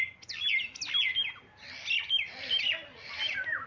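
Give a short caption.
Common mynas (Acridotheres tristis) giving rapid chattering calls in long, dense runs while two of them fight on the ground.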